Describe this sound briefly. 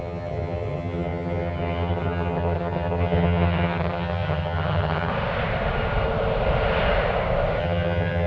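Boeing 767's twin turbofan engines running as the airliner lines up and starts its takeoff roll: a loud rushing jet noise with faint whining tones that rise slowly, over a low rumble.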